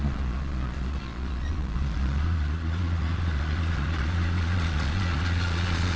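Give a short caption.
Komatsu D68E crawler bulldozer's diesel engine working under load, with continuous clanking of its steel tracks.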